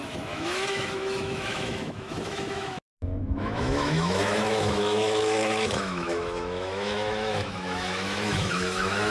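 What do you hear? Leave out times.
Sports cars drifting: engines revving up and down hard while the tyres squeal and skid. It comes as separate short clips.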